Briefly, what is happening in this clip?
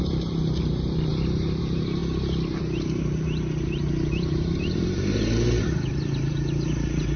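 A 2002 Honda XR100R dirt bike's small four-stroke single-cylinder engine running at low revs in a high gear, lugging with little throttle.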